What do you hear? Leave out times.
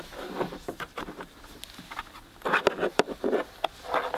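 Handling sounds of a rubber fuel line being held and moved against a generator's plastic housing: soft rustling.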